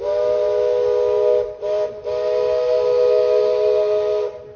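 Chime whistle of a Baldwin-built steam locomotive sounding one chord of several notes in three blasts, long, short, long, the last stopping about four and a half seconds in. With the long blast just before, this is the long-long-short-long crossing signal.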